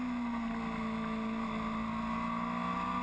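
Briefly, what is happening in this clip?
Suzuki GSX-R600 K7 inline-four sportbike engine heard from an onboard camera at road speed, its revs climbing and falling several times as the rider works the throttle through the bends.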